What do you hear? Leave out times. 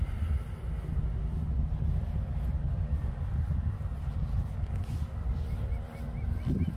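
Steady wind rumble on the microphone.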